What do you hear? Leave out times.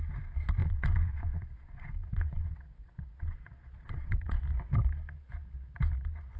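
Uneven low rumble on a helmet-mounted camera's microphone, with several sharp knocks and thumps at irregular intervals.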